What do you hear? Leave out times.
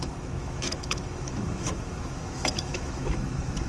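Scattered metallic clinks and knocks from gloved hands working a cooling-tower fan motor and its belt pulley.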